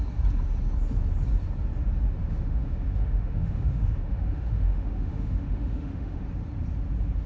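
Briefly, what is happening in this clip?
A car driving slowly on a city street.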